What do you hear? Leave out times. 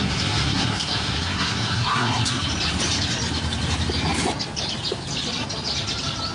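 Outdoor background of birds calling, with scattered short clicks of a spoon and the mouth sounds of someone eating.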